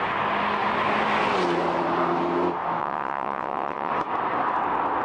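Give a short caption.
Car passing close by on a dual carriageway at speed.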